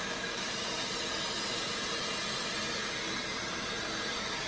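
Truck's turbocharged diesel engine running steadily, heard close up with a loud, even hissing whoosh around the turbocharger. The driver blames the noise on a spring next to the turbo that has come loose.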